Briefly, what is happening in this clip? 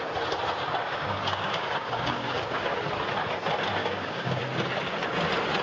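Wheel loader with a front snow plow blade pushing snow: its diesel engine running under load beneath a steady, dense scraping rush of the blade and snow.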